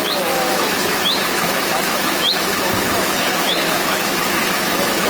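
Outdoor ambience: a steady background hum with a bird repeating a short, high chirp about once a second, and faint distant voices.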